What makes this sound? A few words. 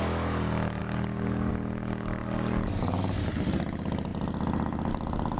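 motorcycle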